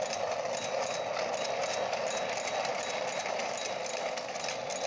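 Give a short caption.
Motorised toy trains running on plastic track.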